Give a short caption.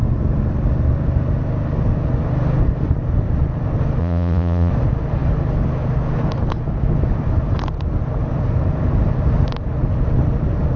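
Honda Deauville 650's V-twin engine running as the bike is ridden, a steady engine note heard from the front of the motorcycle.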